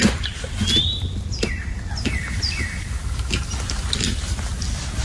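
Scattered short bird calls: sharp clucking notes and brief high chirps, over a low steady rumble of wind.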